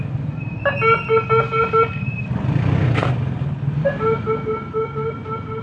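A vehicle horn tooting in two runs of quick, evenly spaced beeps, about six and then about eight, over a steady motor hum. A single shovel scrape into gravel comes about three seconds in.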